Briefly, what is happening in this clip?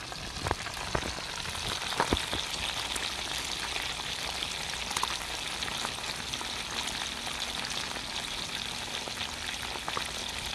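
Pieces of fish deep-frying in plenty of hot oil in a pan over a wood fire: a steady, dense sizzle with scattered crackles and pops.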